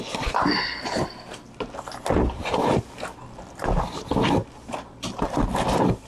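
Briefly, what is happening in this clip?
A cardboard case being opened and handled at close range: many short knocks, scrapes and crunches of cardboard in quick, uneven succession.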